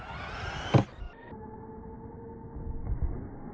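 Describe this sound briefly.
Electric radio-controlled trucks accelerating, their motors whining and rising in pitch in three spells that cut off abruptly, with sharp knocks from jumps and landings. In between, the sound is duller and more muffled.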